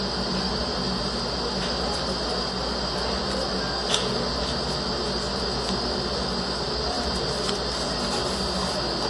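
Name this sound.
background noise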